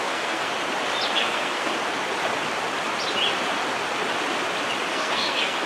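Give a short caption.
Creek water running over a shallow, rocky bed.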